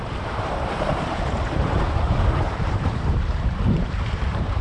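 Wind buffeting the microphone with a low, uneven rumble, over sea waves washing against a breakwater of concrete tetrapods.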